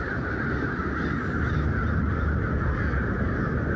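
A large crowd of crows cawing continuously, their many calls merging into a steady din. A single sharp click sounds just after the start.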